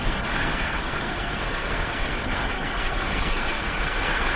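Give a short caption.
Swift river current washing around a canoe's bow: a steady rush of moving water.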